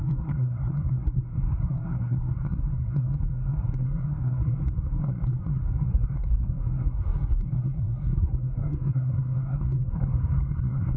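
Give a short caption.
Steady wind rumble on a handlebar-mounted camera riding on a road bike at about 23 mph, mixed with tyre and road noise, with a few faint clicks.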